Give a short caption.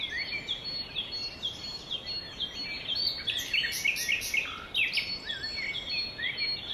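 Birds singing: quick runs of high chirps and trills in two long bouts, over a faint steady background hiss.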